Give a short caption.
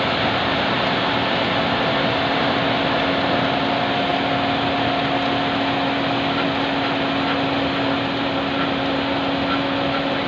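Wirtgen W 100 H cold milling machine running steadily as it mills the old surface, a loud even grinding noise with a steady engine hum.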